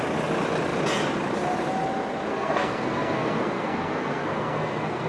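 Diesel coach engines running as buses manoeuvre and pass close by, a steady heavy rumble, with two brief hisses about one and three seconds in.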